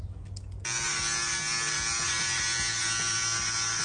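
Electric shaver buzzing steadily while shaving a man's face, starting abruptly about half a second in.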